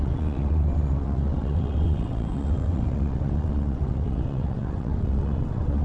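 Steady low rumble of vehicle traffic, with faint thin higher tones over it.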